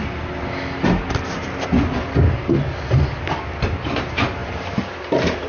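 Footsteps and soft knocks on bare wooden floor joists and loose boards, coming irregularly about once or twice a second, over a faint steady hum.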